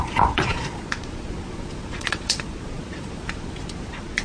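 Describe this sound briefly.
A wooden spoon tapping and scraping against a glass measuring beaker as a mayonnaise sauce is stirred, in two bouts of quick clicks.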